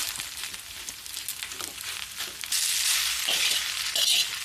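Metal spatula scraping and tapping in a wok as fried rice is stirred and lumps are pressed apart, over a steady sizzle. The scrapes grow louder near the end, closing on a sharp knock.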